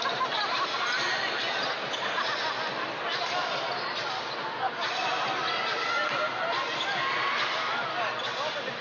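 A basketball bouncing and knocking on the court at scattered moments during play. Underneath runs the steady chatter of a large crowd of spectators.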